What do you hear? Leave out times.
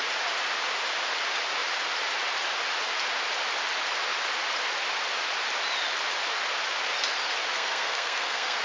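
Steady, even hiss of light rain.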